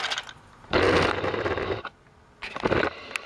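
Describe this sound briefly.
Battery-powered Trackmaster toy train and its plastic trucks running past on plastic track: a scraping rattle that swells and fades several times.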